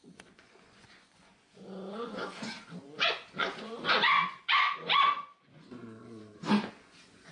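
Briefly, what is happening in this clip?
Rough collie puppies barking and growling in play: clusters of short, high yaps and yips.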